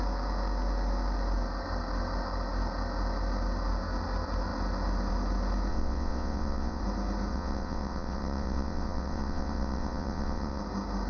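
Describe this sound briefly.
DJI Phantom quadcopter's electric motors and propellers whirring steadily in flight, heard up close through the GoPro mounted on it, with a heavy low rumble of prop wash and wind buffeting the microphone.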